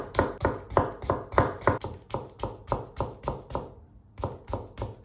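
Kitchen knife cutting a carrot into thin julienne strips on a plastic cutting board: a steady run of chops, about three a second, with a short break about three and a half seconds in.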